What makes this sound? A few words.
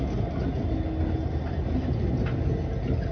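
diesel locomotive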